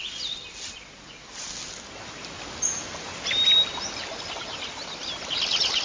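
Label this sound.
bird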